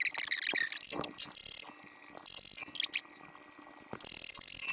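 Socket-wrench ratchet clicking rapidly for about a second, then a few shorter bursts of ratcheting with quiet gaps between them.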